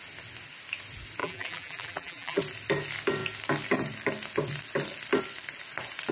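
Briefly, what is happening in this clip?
Chopped garlic, ginger and whole green chillies sizzling in hot oil in a non-stick frying pan.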